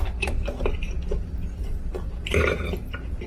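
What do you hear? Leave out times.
A person chewing food close to the microphone.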